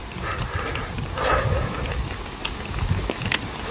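Calves walking on a paved road: a few faint hoof clicks on the concrete over a low rumbling noise.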